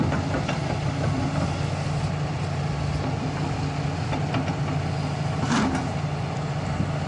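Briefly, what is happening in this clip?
Hydraulic excavator's diesel engine running steadily.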